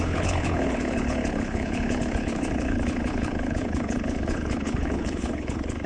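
Dirt bike engine running steadily, fading out near the end.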